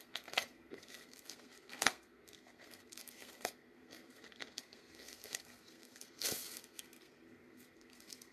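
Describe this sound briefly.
Clear plastic shrink-wrap being torn and peeled off a paperback planner, crinkling in irregular sharp crackles.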